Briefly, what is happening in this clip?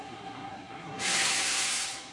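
Hankyu electric train with its motor whine rising slowly in pitch as it pulls away.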